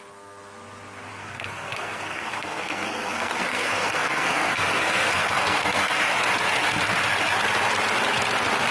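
Model Virgin Voyager train running along the track, its motor and wheels growing louder as it approaches and passes close by, with light clicks.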